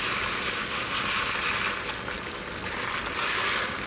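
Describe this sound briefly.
Ground beef sizzling as it browns in a skillet, a steady crackling hiss.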